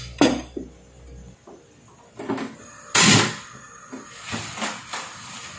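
Kitchenware being handled: a few sharp knocks and clatters, the loudest about three seconds in, as a bowl is set down and a stainless steel frying pan is placed and handled on a gas stove.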